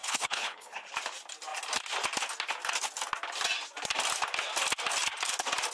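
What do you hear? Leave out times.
Foosball table in fast play: irregular sharp clacks and knocks of the ball against the plastic players and table walls, and of the steel rods being worked, coming in quick runs over a steady background noise.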